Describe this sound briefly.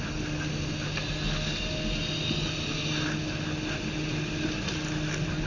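Komatsu 350 excavator's diesel engine running steadily under working load, heard from inside the cab, with occasional short knocks and rattles as the operator swings and works the boom and bucket.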